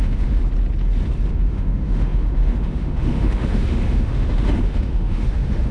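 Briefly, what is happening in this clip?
Vehicle driving on a gravel road: a steady low rumble of tyres and engine, with a few faint ticks.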